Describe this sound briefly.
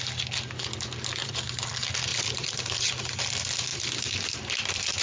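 Clear cellophane stamp packaging crinkling and rustling as a cling stamp is slid back into its sleeve, a dense irregular run of crackles throughout.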